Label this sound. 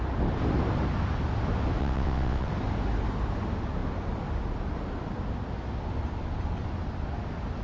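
traffic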